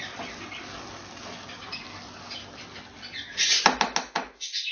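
Rice and vegetables sizzling in a nonstick wok while a spatula stirs and scrapes through them. About three and a half seconds in come a few quick, sharp scrapes or knocks of the spatula against the pan, then the sound cuts off suddenly.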